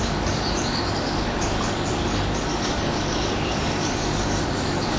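Steady hum and hiss, as of running aquarium pumps and water circulation, with a thin, high chirping repeated a few times a second over it.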